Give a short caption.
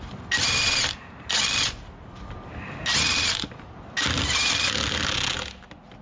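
Cordless impact wrench run in four short bursts on a car wheel's lug nuts, the last burst the longest.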